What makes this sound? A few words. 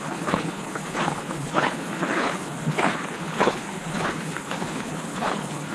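footsteps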